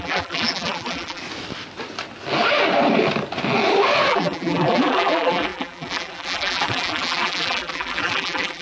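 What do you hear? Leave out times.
Hard-shell polypropylene suitcase being unzipped and opened by hand: rasping stretches of the zip running round the case, rustling of the fabric lining and straps, and a few sharp clicks and knocks.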